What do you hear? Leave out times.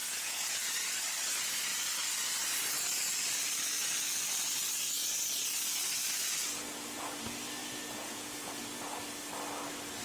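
Loud hiss of an upholstery cleaning machine's spray wand misting cleaning fluid onto sofa fabric for wet cleaning.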